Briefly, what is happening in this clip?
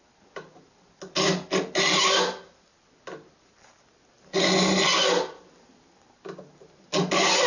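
A saw file rasping across the teeth of an 1880s Richardson Bros. No. 7 rip saw held in a saw vise, sharpening it for rip cutting.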